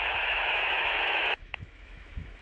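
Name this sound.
radio static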